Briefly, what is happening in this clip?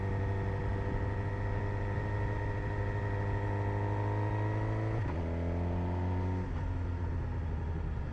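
Suzuki GSX-R 750's inline-four engine under way.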